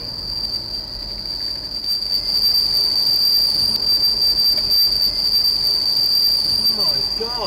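Freight train wheels squealing against the rails: one continuous, ear-piercing high-pitched screech that grows louder about two seconds in and eases slightly near the end. The owner takes it for a sign that something is wrong with the wheels.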